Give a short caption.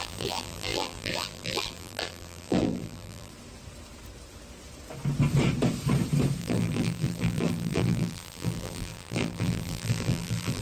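Stir-frying fried rice in a steel wok: a metal ladle scraping and knocking against the wok in runs of quick strokes while the food sizzles.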